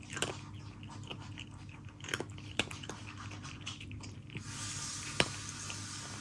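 A cat crunching dry kibble from a ceramic bowl, with irregular sharp crunches and clicks. A faint steady hiss comes in about four seconds in.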